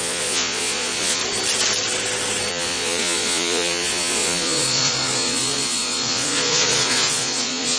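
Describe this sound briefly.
Bissell Helix upright vacuum cleaner running on a shag rug.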